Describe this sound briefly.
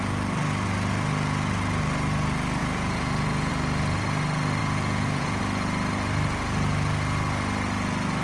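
Two Honda EU2000 inverter generators, each with a small single-cylinder four-stroke engine, running close by: a steady engine hum that wavers slightly in pitch throughout.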